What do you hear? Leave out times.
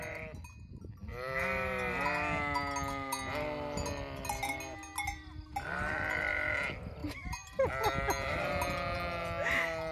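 A flock of sheep bleating almost continuously, many loud calls overlapping one another with only brief gaps between them.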